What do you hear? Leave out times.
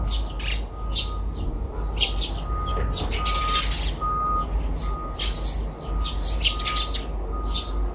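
Small wild songbirds chirping: many short, quick high calls, several birds overlapping, with a thin note repeated at an even pace underneath.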